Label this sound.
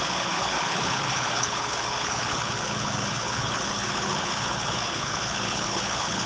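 excavator engine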